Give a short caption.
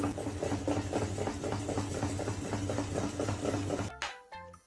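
Motor-driven meat grinder running with a loud steady hum while it crunches small plastic toys.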